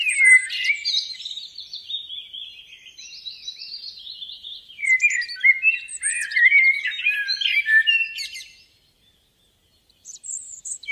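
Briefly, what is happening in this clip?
Birdsong.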